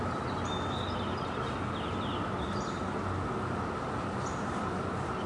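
Outdoor dawn ambience: a steady low rumble with a constant hum, and a bird giving a short high call about every two seconds, with some brief twittering about half a second in.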